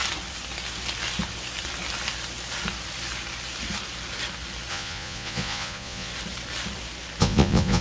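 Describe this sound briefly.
Fried rice sizzling in a large, hot wok as it is stirred, with a steady crackling hiss.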